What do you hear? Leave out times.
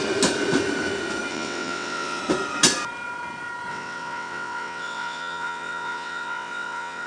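An Adelaide Metro 4000-class electric train arriving past a level crossing whose warning alarm rings steadily throughout.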